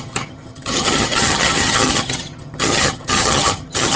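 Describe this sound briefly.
Hand-cranked Fusion Master rotary drum shredder grating cabbage.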